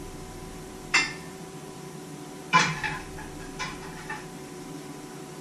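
Pots and dishes knocking against each other and the stainless steel sink as they are handled: a sharp clink about half a second in, another about two and a half seconds in, then a few lighter knocks, over a steady hum.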